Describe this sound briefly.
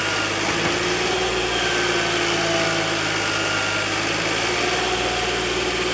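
Turbo diesel engine of a New Holland 885 Turbo skid steer loader running steadily while it lifts and carries a heavy oak log, its note wavering slightly.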